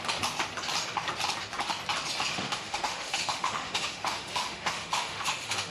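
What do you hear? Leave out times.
Carriage horses' hooves clip-clopping steadily on the street as the horse-drawn carriage rolls along, a quick, continuous run of hoofbeats.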